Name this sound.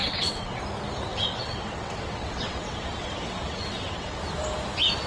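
birds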